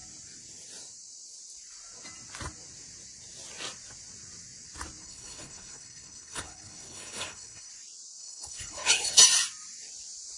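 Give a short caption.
Light clicks and knocks of a knife and plates as watermelon is cut and eaten, over a steady high hiss.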